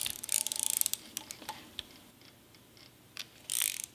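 Ratchet wrench clicking as it is swung back and forth, turning a HISUN V-twin engine over by hand. It opens with a fast run of clicks, then comes down to slower, scattered clicks, with a short burst near the end.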